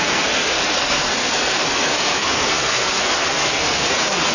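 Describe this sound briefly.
Steady roar of rushing water from Rancheria Falls, an even, unbroken hiss that holds level throughout.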